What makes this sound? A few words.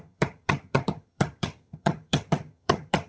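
wooden mallet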